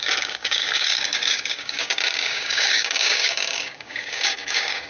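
Small plastic Mega Bloks pieces clattering out of a crinkling plastic bag onto a tabletop: a dense run of clicks and rustle that thins to a few separate clicks near the end.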